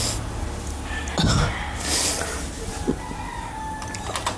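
A rooster crowing in the background, with a short loud burst of noise about one and a half seconds in.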